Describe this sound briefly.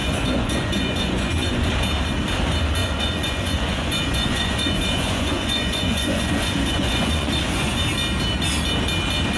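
Freight train of autorack cars rolling steadily past at a grade crossing: a continuous rumble of steel wheels on rail, with a few steady high-pitched tones over it.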